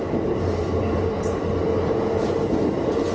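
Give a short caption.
JR West 225 series electric multiple unit running at speed, heard from inside the leading car: steady rolling and running noise with a constant hum.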